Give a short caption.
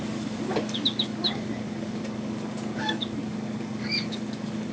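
Young chicks peeping faintly.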